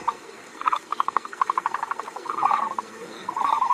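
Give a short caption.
Rainbow lorikeet chattering and screeching in rapid high bursts.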